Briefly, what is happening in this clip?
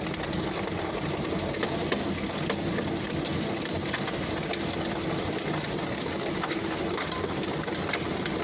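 Industrial single-shaft plastic pipe shredder running under load, its rotor blades cutting waste plastic pipe into chips. A steady motor and gearbox hum sits under a constant dense clatter of small clicks and knocks from the plastic being cut and the chips falling.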